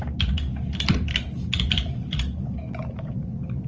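A quick run of light clicks and taps, several a second, thinning out in the second half.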